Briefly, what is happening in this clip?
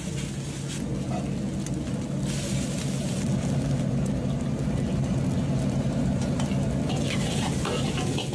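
Egg fried rice sizzling in a wok while a metal ladle stirs and tosses it, scraping and clinking against the pan, over a steady low hum.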